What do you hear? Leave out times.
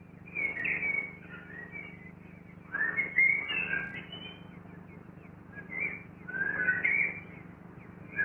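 Eurasian blackbird nestlings begging: bouts of high, thin chirping calls from the nest as the parent feeds them.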